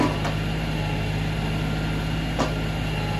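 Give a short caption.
LS XR3135 compact tractor's diesel engine running steadily while its backhoe digs out stumps and roots, with a few short knocks along the way.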